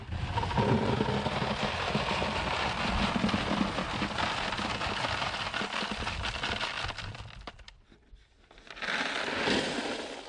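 Crushed gravel pouring through a crawl-space foundation vent into a plastic bucket, steadily for about seven seconds, then a second, shorter pour about nine seconds in.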